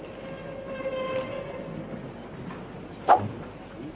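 Room noise of people getting up and moving about in a courtroom during a recess. A faint held tone comes about a second in, and a single sharp knock a little after three seconds in is the loudest sound.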